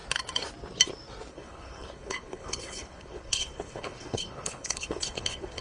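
Chopsticks clicking and scraping against a glazed ceramic plate as food is picked up, with many short irregular clicks and the sharpest about a second in; soft chewing between the clicks.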